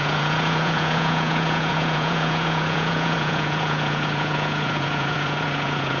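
A weight-shift microlight trike's engine and propeller running steadily at low power, heard close up from the open seat; the engine note steps up a little right at the start.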